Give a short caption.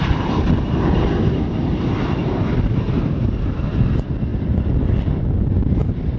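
Twin rear-mounted turbofan engines of a Bombardier CRJ regional jet at takeoff power, a loud, steady jet rumble as the plane climbs out.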